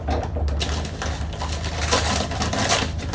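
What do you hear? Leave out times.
Packing material rustling and crinkling as a plant is unwrapped by hand.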